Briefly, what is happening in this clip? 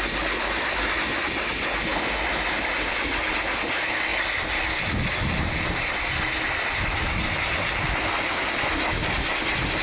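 High-velocity dog dryer (blaster) running.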